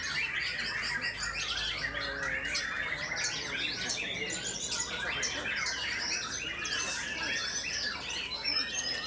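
White-rumped shamas singing at once in a dense chorus of caged contest birds: many rapid whistles and trills overlapping with no pause.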